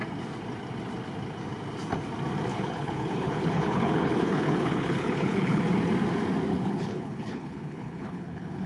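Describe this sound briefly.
Nissan Navara pickup truck driving past at low speed on paving stones.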